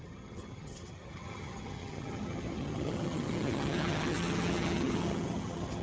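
A heavy road vehicle passing close by: a low engine hum and tyre noise that swell to a peak about three and a half to four and a half seconds in, then fade away.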